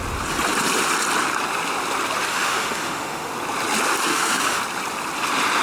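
Sea waves washing in, a rushing noise that swells and fades three times a few seconds apart.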